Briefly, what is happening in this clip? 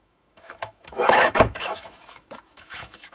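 Guillotine-style paper trimmer cutting black card stock.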